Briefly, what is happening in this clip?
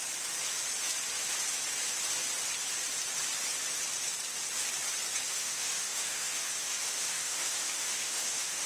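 Heavy downpour: a steady hiss of rain falling on pavement, a driveway and a lawn.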